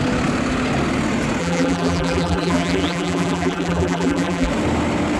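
Automated side-loader garbage truck running steadily while its hydraulic arm lifts a wheeled cart up to the hopper, with a few brief high squeaks in the middle; the sound cuts off suddenly shortly before the end.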